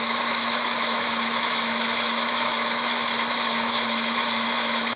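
Electric blender's small grinding jar running at full speed, grinding a wet spice paste with a little water: a steady, loud motor whir that starts as the button is pressed and cuts off suddenly about five seconds in.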